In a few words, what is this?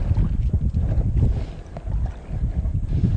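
wind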